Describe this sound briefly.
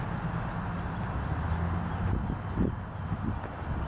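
GE ES44DC diesel-electric locomotive's twelve-cylinder GEVO engine running steadily while the locomotive stands, with a faint high ringing tone over the rumble.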